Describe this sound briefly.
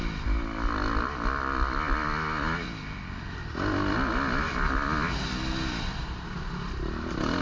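Motocross bike engine ridden at race pace and recorded from the rider's helmet, its pitch rising and falling over and over as the throttle opens and closes and the gears change.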